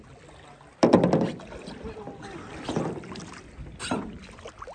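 Water sloshing around a clear plastic kayak as a person climbs in and sits down, with a sudden loud noise about half a second in and indistinct voices.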